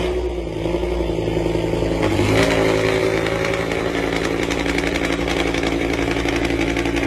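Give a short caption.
BMW E60 M5's V10 engine running at idle through its exhaust.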